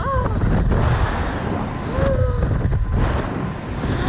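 Wind buffeting the microphone of the onboard camera on a slingshot ride capsule as it swings through the air: a heavy low rumble with rushing noise. Two short voice sounds from the riders come through it, one about a third of a second in and one a little past two seconds.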